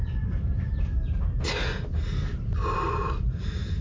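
A man's breathing as he ends a breath hold of about three and a half minutes. About one and a half seconds in there is a sudden loud exhale, then a quick run of deep recovery breaths, heard over a steady low rumble.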